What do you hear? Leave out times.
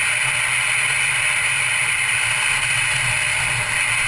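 2012 Mercedes-Benz C250 Coupe driving at town speed.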